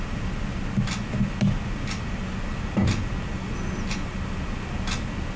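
Scattered small clicks and taps from hand soldering header pins on a circuit board, with two sharper clicks about one and a half and three seconds in, over a faint steady hum.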